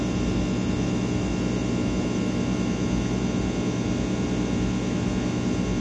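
Aquarium equipment running: a steady hum with an even hiss over it.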